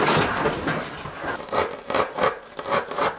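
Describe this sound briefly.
Schluter Ditra plastic waffle underlayment being unrolled, flexed and cut with a utility knife: a run of irregular crackling, rubbing and scraping strokes.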